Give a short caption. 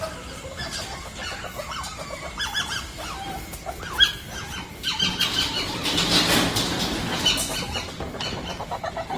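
Caged palm civets giving repeated short, high, warbling squeaks and chirps.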